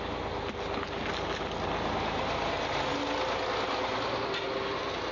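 John Deere farm tractor's engine running steadily as the tractor rolls over a watermelon.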